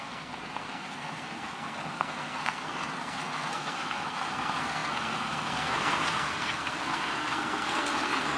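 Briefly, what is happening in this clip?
Jeep Wranglers crawling along a dirt forest trail: engines running at low speed under a steady noise of tyres rolling over leaves and twigs, with scattered crackles.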